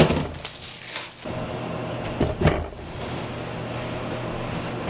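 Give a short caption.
Handling noises of a roll of automotive carpet being set down and spread over a wooden table: a run of knocks and thumps on the wood.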